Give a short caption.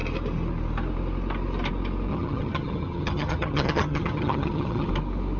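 Backhoe loader's diesel engine running steadily as it digs a trench.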